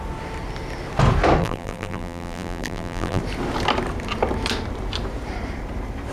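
A loud thump a little under one and a half seconds in, then scattered light clicks and rustles, from a cat playing with a wand toy.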